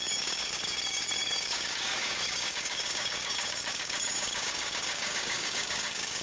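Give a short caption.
Pneumatic jackhammers hammering rapidly, breaking up an old road surface.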